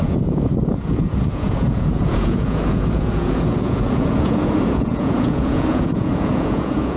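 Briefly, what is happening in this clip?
Steady motor-vehicle noise with a heavy low rumble from wind, unbroken and without any clear single event.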